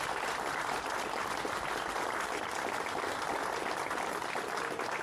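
A small crowd clapping steadily in applause at the end of a speech, a dense patter of many hand claps.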